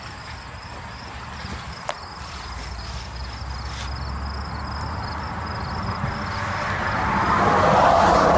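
Insects chirping faintly in an even, repeating high trill. There is a single sharp click about two seconds in, and a broad rushing sound that swells to a peak near eight seconds and then fades.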